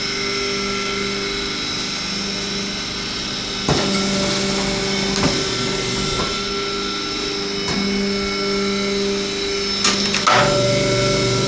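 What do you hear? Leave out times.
Paper plate making machine running with a steady electric motor hum, broken by a few sharp clicks and knocks, two of them much louder than the rest.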